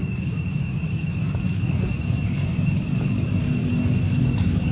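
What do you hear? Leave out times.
Steady high-pitched insect drone holding two pitches, over a constant low rumble, with a few faint clicks and chirps.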